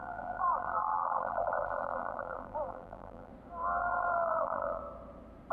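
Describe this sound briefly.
Film soundtrack squeezed into a narrow midrange band, so it sounds thin and muffled, carrying sounds that slide up and down in pitch, including growling and frantic voices.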